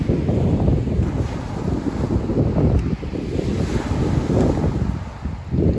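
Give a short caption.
Wind buffeting the microphone in strong, uneven gusts, over the wash of sea waves breaking on a pebble beach.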